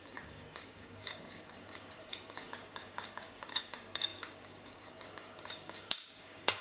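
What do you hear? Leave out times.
Light, rapid tapping and clicking as spices are knocked out of a small cup into a nonstick frying pan of diced onions.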